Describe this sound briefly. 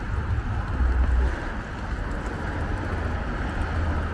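Outdoor city street ambience.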